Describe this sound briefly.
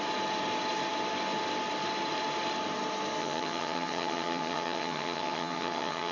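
Metal lathe running steadily with a steady whine, its parting tool fed slowly by hand as it cuts through a bar of free-machining leaded steel to part off a nut.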